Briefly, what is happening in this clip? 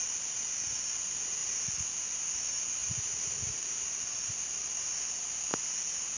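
A steady, high-pitched chorus of insects.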